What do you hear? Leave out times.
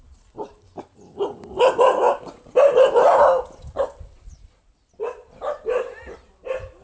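Dog howling.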